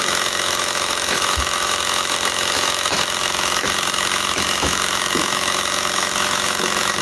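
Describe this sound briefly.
Bohm HB14 twin-cylinder Stirling engine running steadily.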